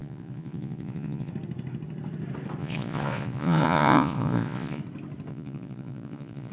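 A small engine running steadily, a low drone with fast even pulsing. About three seconds in, a person's voice is heard briefly over it.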